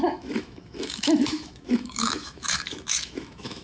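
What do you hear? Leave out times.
Crispy deep-fried pork skin (chicharon) being chewed with the mouth closed, a run of sharp, brittle crunches at irregular intervals.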